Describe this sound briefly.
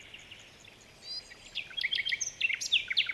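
Songbirds singing.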